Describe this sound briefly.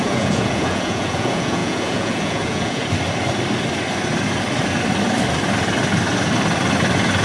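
Model trains running on the layout's track: a steady rolling rattle of wheels on rails.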